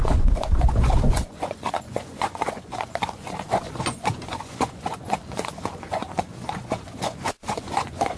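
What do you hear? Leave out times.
Horse hooves clip-clopping on hard, stony ground: a steady, uneven run of hoofbeats.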